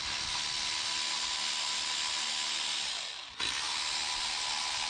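Cordless electric ratchet running a 10 mm nut off the alternator's main power feed stud: a steady motor whine in two long runs, with a short break about three and a half seconds in and the pitch sliding down as each run winds down.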